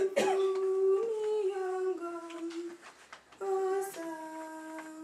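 A single woman's voice singing, or humming, slow, long-held notes in two phrases, with small steps in pitch between them. A cough comes right at the start.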